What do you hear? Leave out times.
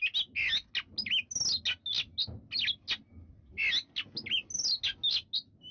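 Oriental magpie-robin (kacer) singing in rapid, harsh chattering runs of notes.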